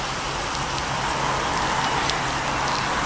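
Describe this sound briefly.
Pork chop steaks sizzling on a hot flat-top griddle, with a few sharp metal clicks and scrapes as a spatula and cleaver strike the griddle. A steady low hum runs underneath.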